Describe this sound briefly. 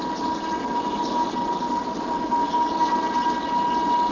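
Steady machine-like running noise with a thin, steady high whine, slowly growing louder.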